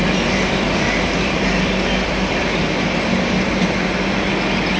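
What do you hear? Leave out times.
Express train of LHB passenger coaches rolling slowly past at close range, a steady rumble of wheels on rail.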